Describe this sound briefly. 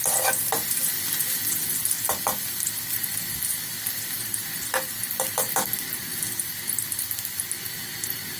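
Minced garlic sizzling in oil in a steel wok, with a metal ladle scraping and clicking against the pan.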